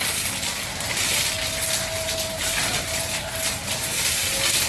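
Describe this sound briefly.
Dogs and puppies chewing and smacking on snacks: irregular crackly clicks and crunches throughout.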